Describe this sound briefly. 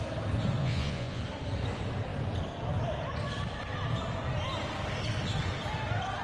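Basketball bouncing on a hardwood gym floor during play, under a steady din of indistinct voices from players and spectators in a large echoing hall.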